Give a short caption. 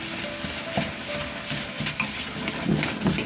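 A metal ladle stirring stinging nettle greens in a hot metal pan, with irregular clinks and scrapes against the pan over a steady hiss from the cooking greens.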